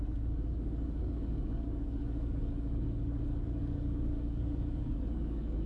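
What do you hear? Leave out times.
Rotax 912 flat-four engine and propeller of an Evektor EV97 Eurostar running at low power, heard from inside the cockpit during the landing roll-out and taxi. The engine hum is steady.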